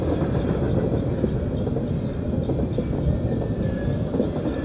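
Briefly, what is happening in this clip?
Double-stack intermodal container train rolling past at close range: a steady rumble of freight car wheels on the rails, with scattered clanks and clacks.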